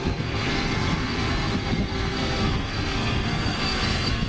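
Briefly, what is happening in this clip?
Boeing 767-300 freighter's twin jet engines running at taxi power as the aircraft rolls past.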